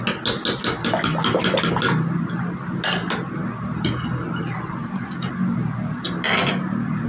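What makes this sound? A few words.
spoon and bowl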